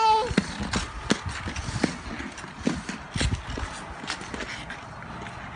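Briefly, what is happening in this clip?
Young children's high-pitched voices, calls and squeals several times, with low knocks and scrapes in between.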